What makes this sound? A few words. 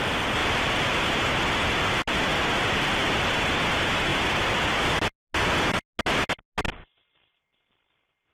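radio static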